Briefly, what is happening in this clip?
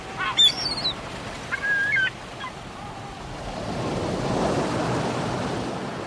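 Ocean surf breaking on a beach, the rush of water swelling and easing in slow waves.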